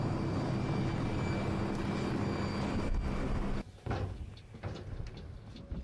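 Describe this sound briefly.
Jet airliner cabin noise.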